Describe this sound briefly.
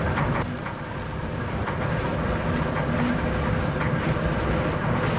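Log-loaded rail trolleys rolling along the track: a steady low rumble with scattered clicks of wheels on rails.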